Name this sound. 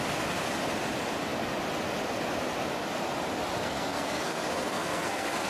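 surf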